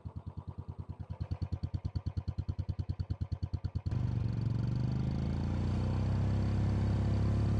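Motorcycle engine idling, its exhaust pulsing evenly through a turbo-whistle insert in the silencer, with only a faint thin whistle over it. About four seconds in it changes abruptly to a louder, steady engine run with the high whistle a little clearer, then cuts off just before the end.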